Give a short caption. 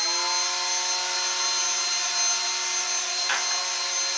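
Small brushed electric motor spinning the air propeller of an RC air boat, a steady buzzing whine.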